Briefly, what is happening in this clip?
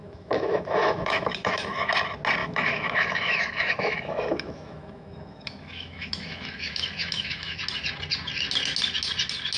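A metal spoon scraping and clinking around a shallow bowl as slime ingredients are stirred.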